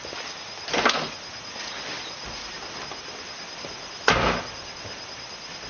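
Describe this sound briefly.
Two short knocks.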